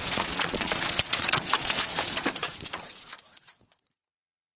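Heavy wind-driven rain pelting a moving car, a dense crackle of drop hits with a hiss of wind, fading out about three and a half seconds in.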